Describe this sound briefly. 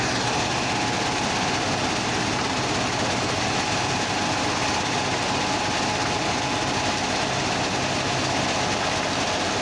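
Mobile sand washing plant running: the dewatering vibrating screen shaken by its two vibration motors, with belt conveyor and pump motors, making a loud, steady mechanical din with a constant hum.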